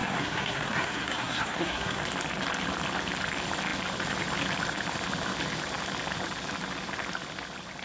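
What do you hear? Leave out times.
Thick chili sauce of a braised hairtail stew bubbling in a pot as it simmers, a dense patter of small popping bubbles.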